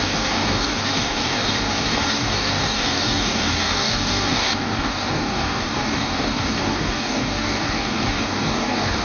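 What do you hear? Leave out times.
Metal lathe running while a carbide insert tool turns a metal bar down.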